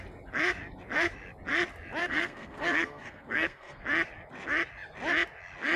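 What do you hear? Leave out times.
Waterfowl calling quietly in a low chatter.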